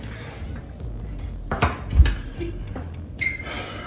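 A metal spoon knocking against a dessert plate while scooping cheesecake: two sharp clicks about two seconds in, then a brief ringing sound near the end.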